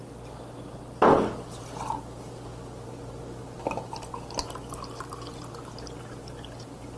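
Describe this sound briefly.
Beer poured from a glass bottle into a small glass: faint trickling and dripping of liquid.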